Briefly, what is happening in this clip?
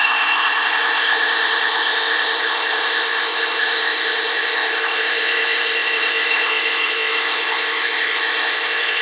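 Router motor running with a steady high tone while the bit cuts wood in a tenoning jig.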